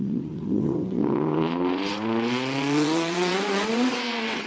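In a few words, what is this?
car engine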